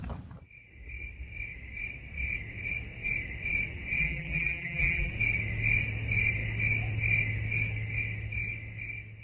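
Cricket chirping in a steady, even rhythm, between two and three high-pitched chirps a second, starting about a second in, over a low steady hum.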